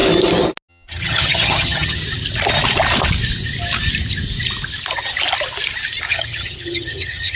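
Shallow muddy water sloshing and trickling, with scattered small splashes, as a woven bamboo plunge basket is pressed into a flooded rice-field channel and hands work at it. The sound cuts out completely for a moment about half a second in.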